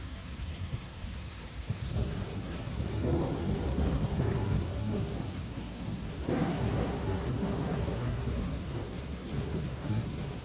A very short recording of a thunderstorm in Goa, India. Unfortunately not long enough but may come in handy for someone looking for a short thunderstorm sound with rain and rumble.
ambience, ambient, cyclone, field-recording, Goa, India, lightning, nature, rain, raining, rainstorm, rumble, storm, thunder, thunder-storm, thunderstorm, typhoon, weather, wind